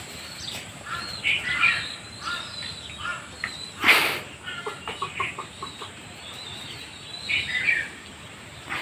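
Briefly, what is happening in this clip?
Domestic chickens clucking and calling in short scattered notes.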